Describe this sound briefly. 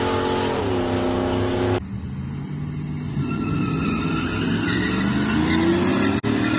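Modified mini pickup trucks' engines revving and accelerating hard through the gears on street drag launches, with tyres squealing from wheelspin. The sound changes abruptly several times.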